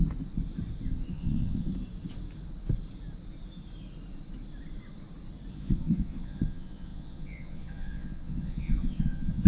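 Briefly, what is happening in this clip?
Steady high-pitched drone of forest insects.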